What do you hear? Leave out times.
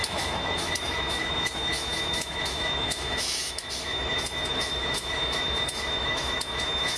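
Railcars rolling past with their steel wheels squealing against the rail, a steady high-pitched squeal held over a low rumble and many quick clicks from the wheels.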